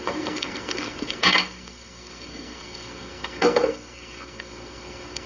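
Two sharp knocks with a short ring, about one and a half seconds in and again near four seconds, among a few fainter clicks.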